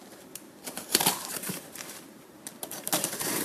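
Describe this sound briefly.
A blade slitting the packing tape on a cardboard shipping box, in irregular scraping and tearing bursts.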